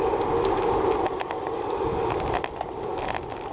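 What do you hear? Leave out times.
Road bike rolling fast over rough, patched asphalt: steady rumble and wind noise with a constant run of small knocks and rattles from road vibration, heard through a handlebar-mounted GoPro.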